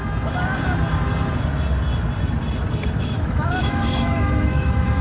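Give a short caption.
Heavy road traffic in a jam.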